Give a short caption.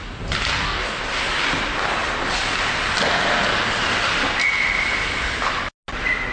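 Ice hockey play: skates scraping on the ice and sticks and puck clicking.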